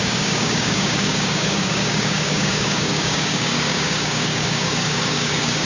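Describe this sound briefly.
Pressure washer running steadily, with the loud hiss of high-pressure water jetting from a rotary surface cleaner onto concrete over a steady engine hum.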